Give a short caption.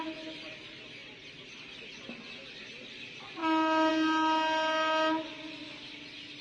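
Indian Railways EMU local train sounding its horn on approach.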